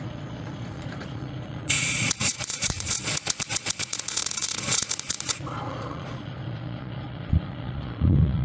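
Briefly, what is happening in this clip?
MIG welder laying short runs of weld on the steel outer sill of a Triumph Spitfire: three bursts of crackling arc.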